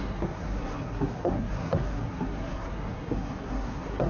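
A marker pen writing on a whiteboard: a run of short, irregular strokes as letters are written, the loudest cluster near the end.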